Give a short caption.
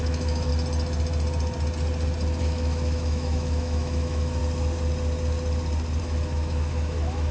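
Jackhammer breaking pavement with an even, regular pulsing, over the steady hum of a construction excavator's engine.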